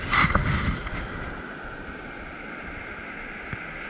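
Ocean surf washing and foaming in the shallows, with wind rumbling on the microphone. A sharp knock right at the start and a short splashy burst within the first second stand out above the steady wash.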